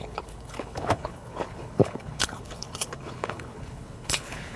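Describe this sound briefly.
Biting and chewing a Korean corn dog: crunching through its crispy batter.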